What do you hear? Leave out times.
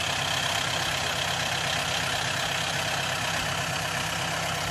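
John Deere utility tractor's diesel engine running steadily at an even, low speed while it pulls a water-wheel transplanter slowly along the beds.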